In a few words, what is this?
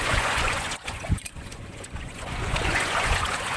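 waves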